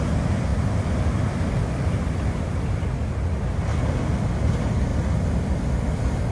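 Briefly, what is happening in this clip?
Ocean surf breaking and washing over a rocky shoreline, a continuous rushing, with wind rumbling on the phone's microphone.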